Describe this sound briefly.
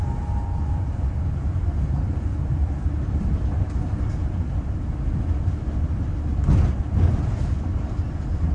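Rubber-tyred automated guideway train of the Nanko Port Town Line running along its concrete guideway, heard from inside the front car.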